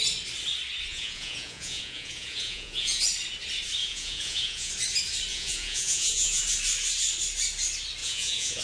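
A large flock of budgerigars chattering continuously while feeding, a dense, high-pitched twittering.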